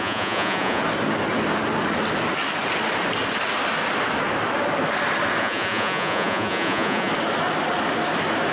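Ice hockey play in an indoor rink: skate blades scraping on the ice and sticks on the puck, merging into a steady noise that echoes around the arena.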